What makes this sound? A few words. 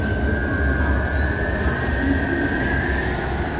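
metro train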